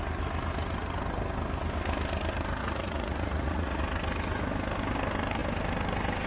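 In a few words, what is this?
helicopter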